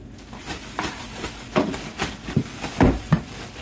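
Clear plastic oven bag with a spoonful of flour inside being shaken up and down, the plastic crinkling and swishing in uneven strokes. The loudest stroke comes about three seconds in.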